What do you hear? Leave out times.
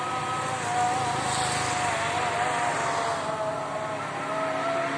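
A car driving along a highway and passing close by.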